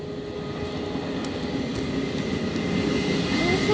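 JR Freight EH200 "Blue Thunder" electric locomotive hauling a container freight train as it approaches, its running noise growing steadily louder.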